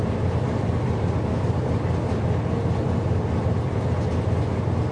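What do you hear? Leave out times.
Wind buffeting the microphone.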